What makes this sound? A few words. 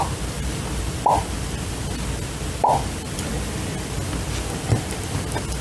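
thread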